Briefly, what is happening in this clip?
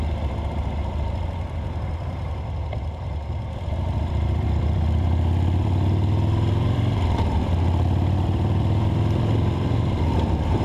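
Vehicle engine running on the move.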